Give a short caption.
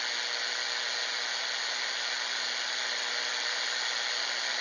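Tecsun GR-138 portable radio's speaker giving off steady static hiss while tuned off-station on the shortwave band, with a faint steady hum underneath.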